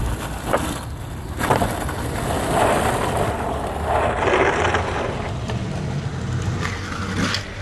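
Skateboard on pavement: two sharp clacks about a second apart, then the wheels rolling over rough asphalt, with another sharp click near the end.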